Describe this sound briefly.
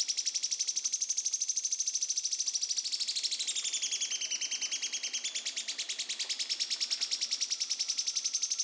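Sharp-tailed streamcreeper (João-porca, Lochmias nematura) singing.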